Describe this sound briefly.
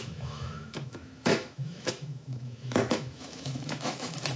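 A knife stabbing and cutting into the packing tape and cardboard of a shipping box: about five sharp jabs, with scraping and crinkling of the cardboard and tape between them.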